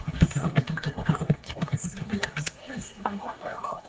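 Typing on a computer keyboard: a rapid run of key clicks.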